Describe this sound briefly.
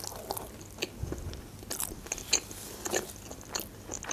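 A person eating close to a clip-on microphone: crunchy bites of toasted shawarma and chewing, with many short sharp crackles and mouth clicks.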